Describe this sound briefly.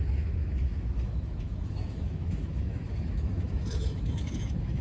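Freight cars of a Union Pacific mixed freight train (tank cars, covered hoppers, gondolas) rolling past: a steady rumble of steel wheels on rail, with scattered clicks as the wheels pass over the track.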